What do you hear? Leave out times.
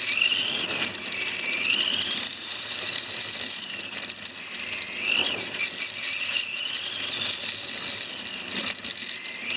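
Electric motor and gears of a Tamiya F101 radio-controlled F1 car whining as it drives, heard close up from a camera mounted on the car.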